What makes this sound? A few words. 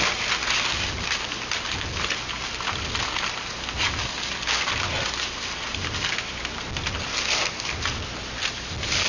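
paper money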